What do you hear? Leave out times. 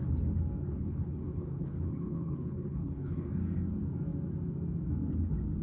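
Cat 568 log loader's diesel engine running steadily under load while its hydraulics work the grapple to pick up and swing pulp logs, with a few faint knocks.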